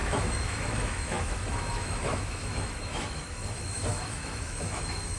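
A train rolling along the rails: a heavy steady low rumble with repeated short clicks and knocks from the wheels, played from a 1958 stereo LP recording.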